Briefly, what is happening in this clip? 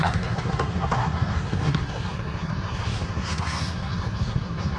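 Airway-clearance vest's pulse generator running for a cystic fibrosis chest-physiotherapy treatment: a steady, rapidly pulsing low hum. Paper book pages being flipped make a few short rustles and clicks over it.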